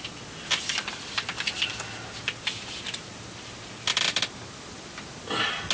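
Crinkling and clicking of a soft plastic mayonnaise pouch being handled and its cap opened, followed by two short louder bursts in the second half as mayonnaise is squeezed out of the pouch over a frying pan.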